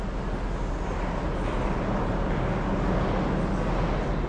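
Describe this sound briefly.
Tour boat's engine running with a steady low rumble as the boat passes beneath a steel bridge.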